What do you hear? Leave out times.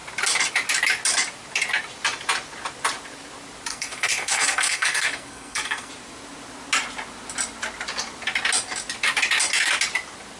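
Typing on the keyboard of a Schneider CPC 464 home computer.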